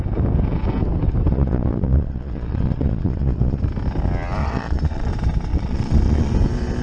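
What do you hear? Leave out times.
Motorcycle engines running on the move, with wind noise on the microphone.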